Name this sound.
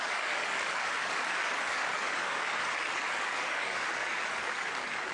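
audience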